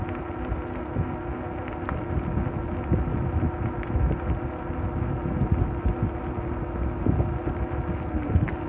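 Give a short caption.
Electric bike riding along on pedal assist.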